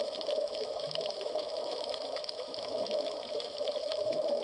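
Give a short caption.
Steady, muffled rushing of water heard through an underwater camera while snorkeling.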